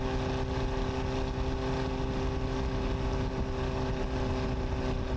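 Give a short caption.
Formula Junior single-seater's engine heard onboard: it dips.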